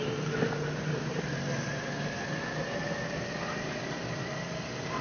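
Steady background engine hum, even throughout, with a few faint held tones over it.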